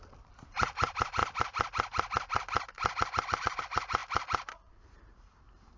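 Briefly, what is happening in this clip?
Airsoft electric rifle firing on full auto.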